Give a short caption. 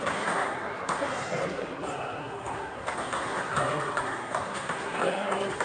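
Table tennis balls clicking off paddles and tables in several overlapping rallies, with voices talking in the background.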